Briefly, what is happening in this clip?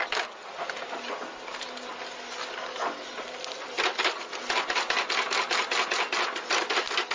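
Excavator-mounted hydraulic stump splitter crushing a tree stump.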